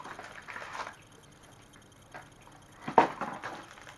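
Blind-box packaging being torn open and crinkled by hand: soft rustling through the first second, then a sharper crackle of wrapping about three seconds in.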